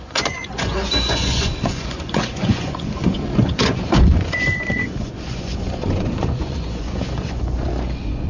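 Inside a car, a passenger climbing into the front seat: rustling, clicks and knocks, one loud thump about four seconds in, and a short beep just after it.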